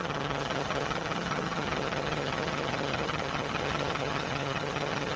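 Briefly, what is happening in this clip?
Ford Cargo 712 truck's diesel engine idling steadily.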